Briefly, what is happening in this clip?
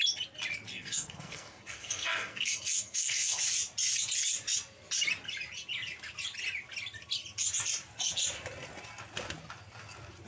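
A group of budgerigars chirping and chattering in quick, high warbles almost without a break.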